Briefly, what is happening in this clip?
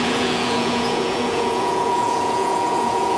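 Chicago 'L' Red Line subway train running steadily through the tunnel: a continuous rumble and hiss of wheels on rail with steady low humming tones.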